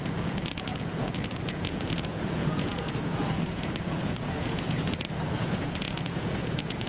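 Interior noise of a Class 156 diesel multiple unit running at speed: a steady low drone from the underfloor diesel engine and the wheels on the rails, with a light, irregular crackle of ticks on top.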